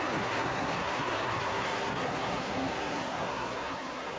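Diesel city bus pulling away slowly, its engine hum and road noise fading gradually as it moves off.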